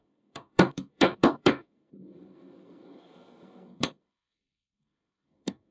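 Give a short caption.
Small neodymium magnet balls clicking sharply as they snap onto one another, between stretches of rattling and scraping as clusters of balls are shifted and slid on a hard table.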